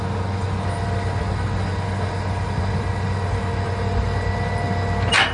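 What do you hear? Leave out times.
John Deere tractor's diesel engine idling steadily, with sharp metallic clinks and knocks over it.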